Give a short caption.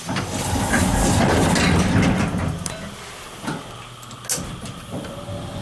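The doors of a 1979 General Elevator sliding shut.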